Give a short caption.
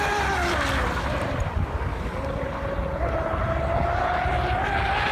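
Pro Boat Blackjack 29 RC catamaran on a 6S LiPo, its brushless motor whining at speed.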